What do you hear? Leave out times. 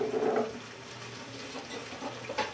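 Chicken rezala in its thick yogurt-and-cashew gravy sizzling steadily in a nonstick frying pan, with a few sharp clicks of a spoon against the pan.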